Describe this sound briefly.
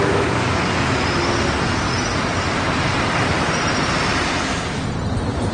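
Steady road traffic noise, a hiss and rumble of passing vehicles on a city street.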